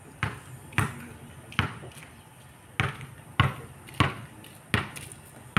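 A series of about nine sharp knocks, irregularly spaced half a second to a second apart, with a longer pause in the middle.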